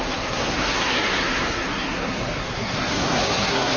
Chenggong Township, Taiwan - sound of the waves
Sound of the waves
Zoom H6 XY+NT4